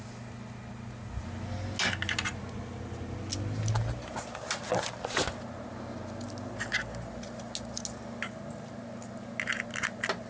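Handling noise: scattered sharp clicks and knocks of plastic and metal parts, with two loud knocks a few seconds apart and a quick run of clicks near the end as a USB plug meets a small metal USB device. A steady low hum runs underneath.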